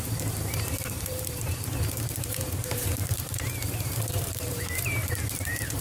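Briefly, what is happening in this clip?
Wood bonfire burning, with a steady low roar of flame under irregular sharp crackles and pops from the burning branches.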